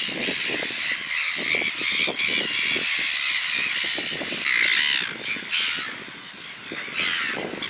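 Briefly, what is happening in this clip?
A gull colony calling: many overlapping calls in a dense, continuous chorus.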